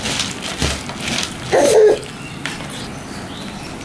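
Light crackly rustling and crunching of dry puffed rice as it is chewed and stirred by hand in a steel plate. About two seconds in, a short loud pitched cry lasting under half a second.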